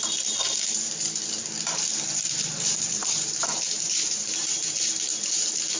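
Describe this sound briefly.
Rice frying in a nonstick kadhai with a steady sizzle, while a wooden spatula stirs it, scraping and tapping against the pan now and then.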